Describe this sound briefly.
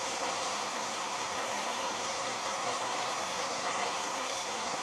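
Shopsmith combination machine switched on as a lathe.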